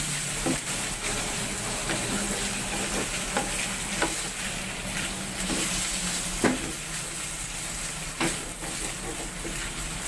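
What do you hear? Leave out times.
Sliced beef sizzling as it stir-fries in hot oil in a wok, with a steady hiss throughout. A wooden spatula stirs and scrapes the meat, knocking sharply against the pan now and then.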